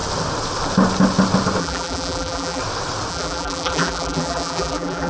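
Chunks of meat frying and sizzling in an aluminium wok-style pan, stirred with a wooden spatula. A quick run of sharp knocks from the spatula against the pan about a second in, and two more near four seconds.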